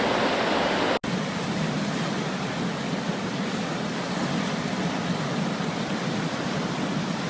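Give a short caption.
Steady rushing of fast-flowing, swollen floodwater, mixed with rain.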